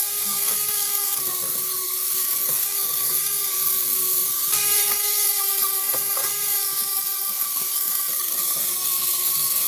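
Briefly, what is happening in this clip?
Handheld angle grinder with an abrasive disc running continuously while grinding rust off a steel wrench, a steady motor whine whose pitch dips slightly now and then as the disc is pressed into the metal.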